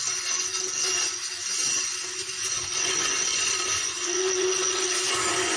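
Small electric motor of a homemade string trimmer spinning its cutter at high speed, a steady hum under a loud hiss that rises and falls as the cutter slashes through weeds and grass.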